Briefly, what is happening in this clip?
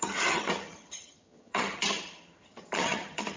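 A homemade tile cutter's scoring wheel is run along a porcelain strip.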